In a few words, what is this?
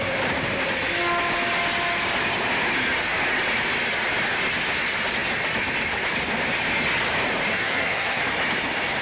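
train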